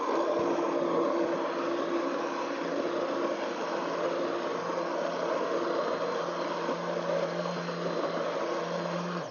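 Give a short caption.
A 1200 W handheld immersion blender running steadily, its blades puréeing a thick vegetable soup in a pot, with a low hum and a high whine.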